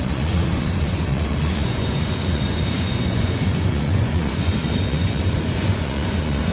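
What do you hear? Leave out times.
Freight cars of a long CSX freight train rolling past over a grade crossing: a steady low rumble of steel wheels on the rails, with a faint high squeal now and then.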